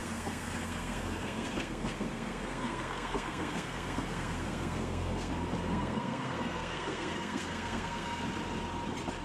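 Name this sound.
diesel train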